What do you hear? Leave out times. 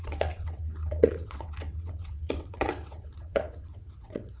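A dog crunching and gnawing on a rawhide bone.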